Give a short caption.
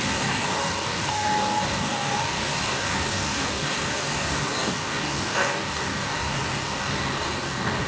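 Hand-pressure long-belt sander running steadily, its sanding belt grinding over a curved wooden chair part pressed against it by the sliding pressure pad.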